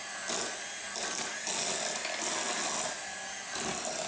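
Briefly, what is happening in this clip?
Electric hand mixer running, its beaters whipping potatoes into mashed potatoes in a glass bowl.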